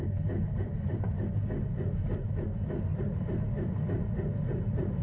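LGB garden-railway train running through snow, heard from on board: steady low motor and gear rumble with a regular pulse about four to five times a second.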